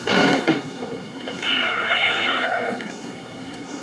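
A kitten gives one long meow at a steady, fairly high pitch that falls off at its end, about one and a half seconds in. Just before it, near the start, comes a short, louder burst of scuffling noise.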